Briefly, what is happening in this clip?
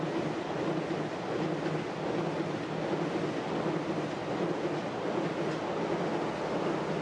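Long JR Freight container train rolling across a steel girder railway bridge: a loud, steady rumble of wheels on rail.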